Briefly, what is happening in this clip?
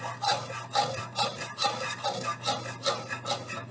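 Wire whisk scraping and rattling fast against the bottom of a nonstick frying pan, whisking a hot melted-butter mixture on the stove.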